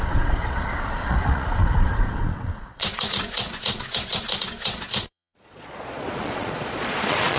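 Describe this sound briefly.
A low, steady rumble of city traffic noise.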